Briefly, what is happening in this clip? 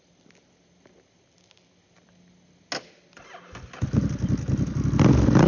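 Honda Rebel CMX1100's parallel-twin engine through a Coffman Thunder aftermarket exhaust.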